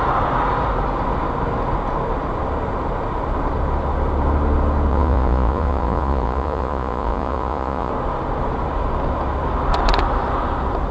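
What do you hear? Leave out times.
Steady low rumble of a car on the move, engine and tyre noise picked up by a dashcam inside the cabin.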